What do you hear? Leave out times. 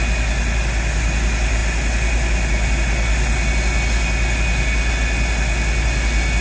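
The CF-104D Starfighter's J79 turbojet running steadily during a ground run: a high, even turbine whine over a deep, constant rumble.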